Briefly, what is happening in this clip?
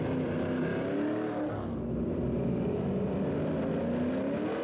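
Exhaust of a 680 hp, 454-cubic-inch V8 in a GMMG-built 2002 Trans Am convertible.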